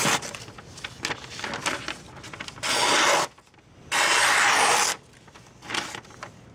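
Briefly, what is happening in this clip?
Kershaw Knockout folding knife slicing through a sheet of newspaper.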